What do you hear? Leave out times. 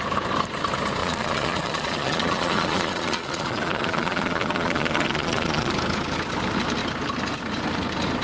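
Vintage red International Harvester (McCormick) tractor engine running steadily while the tractor pulls a mid-mounted implement through the soil.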